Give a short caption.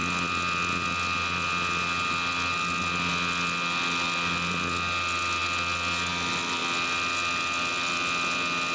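Electric motor and propeller of an E-flite Apprentice S 15e RC airplane heard from onboard in flight: a loud, steady high whine.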